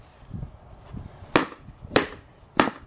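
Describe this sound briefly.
A sneaker's sole being smacked against concrete to knock mud off it: six sharp slaps, one on its own.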